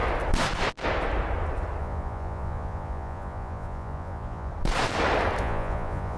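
Three firecracker explosions. Two sharp bangs come about a second apart, then a third about four seconds later, each followed by an echo that dies away over about a second.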